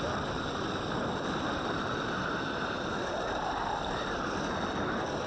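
Steady rushing noise of riding on an electric mountainboard: wind on the microphone and the pneumatic tyres rolling over asphalt.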